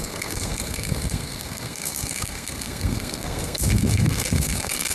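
Advancing pahoehoe lava flow crackling with scattered sharp ticks and pops. A louder low rumble comes in about four seconds in.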